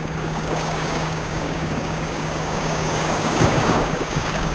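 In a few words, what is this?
waves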